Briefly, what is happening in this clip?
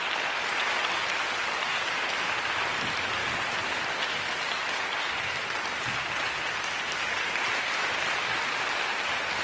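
Concert-hall audience applauding steadily.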